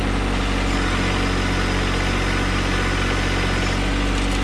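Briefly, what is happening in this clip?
John Deere 1025R compact tractor's three-cylinder diesel engine running steadily while the tractor is driven.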